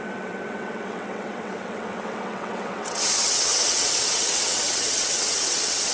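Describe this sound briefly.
Freight train hauled by an FS E.652 electric locomotive passing through a station: a steady hum.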